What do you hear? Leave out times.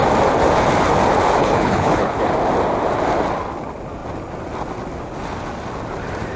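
Wind rushing over the microphone of a hang glider in flight, a steady rush that swells and eases.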